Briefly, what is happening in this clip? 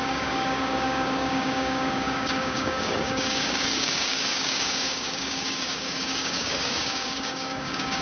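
Diesel engines running steadily.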